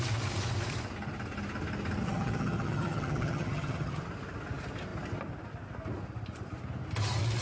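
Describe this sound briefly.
Ice shaving machine shaving a block of ice: a steady low hum under a loud scraping hiss of ice on the blade.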